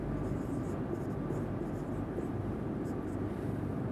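A felt-tip marker writing on a whiteboard: a string of short, faint, scratchy strokes with small gaps between them, over a steady low room hum.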